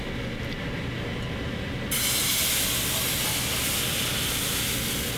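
Crepe batter sizzling in a hot frying pan, an even hiss that starts suddenly about one and a half seconds in, over a steady low hum.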